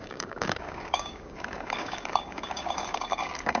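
Plastic snack bag of salted peanuts being handled and opened, crinkling with many small irregular clicks and crackles.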